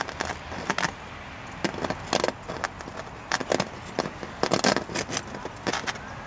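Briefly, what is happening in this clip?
A scatter of sharp, irregular clicks and taps over a steady low outdoor rumble.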